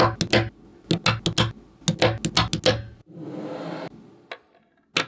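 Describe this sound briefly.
Small magnetic balls clicking and snapping together in quick clusters of sharp clicks, with a softer rattle between them as the balls are pieced into a model.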